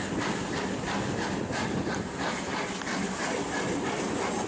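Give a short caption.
LMS Fowler 4F 0-6-0 steam locomotive 43924 working hard.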